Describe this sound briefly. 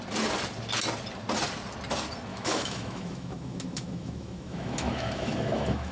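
Open wood fire crackling, with several sharp pops of burning logs over a steady low rumble of the flames.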